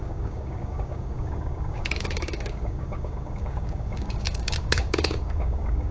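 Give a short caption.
Knife cutting and scraping along a tuna on a plastic cutting board.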